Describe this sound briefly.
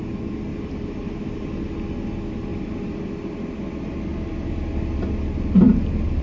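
Jeep Cherokee Trailhawk crawling over rocks on a trail, its engine a low steady rumble that grows louder as it approaches, with several short louder surges.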